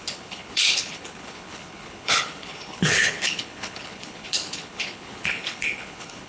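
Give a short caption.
A dark chocolate sea salt bar being snapped and bitten: a few faint, sharp snaps and clicks.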